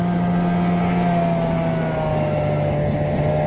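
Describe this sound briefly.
Arctic Cat Jag 440 Deluxe snowmobile's two-stroke engine running under way.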